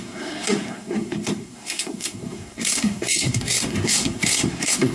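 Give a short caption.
A socket ratchet clicking in irregular runs as a nut on a rear shock absorber mount is worked loose, with the odd sharper clack of the tool.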